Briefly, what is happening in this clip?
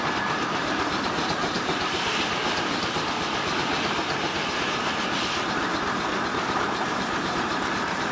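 Banting steam traction engine running.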